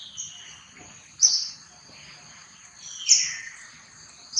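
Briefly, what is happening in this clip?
Birds calling.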